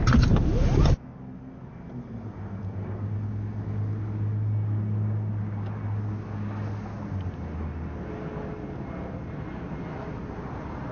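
A loud burst of dense noise cuts off abruptly under one and a half seconds in. It leaves a parked car's engine idling with a steady low hum, which steps down in pitch about two-thirds of the way through.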